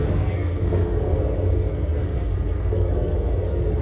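Steady low rumble of outdoor background noise on the ride capsule's onboard microphone, with a short faint voice about half a second in.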